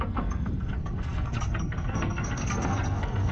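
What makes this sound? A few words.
mast-lowering gear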